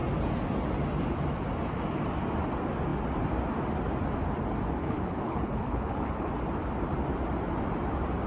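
Steady low rumble of road traffic passing on an elevated highway overhead.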